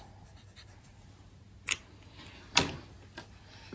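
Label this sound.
pen writing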